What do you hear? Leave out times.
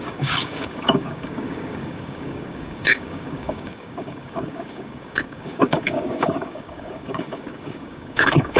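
Restored 1948 pliers snipping through insulated electrical wire.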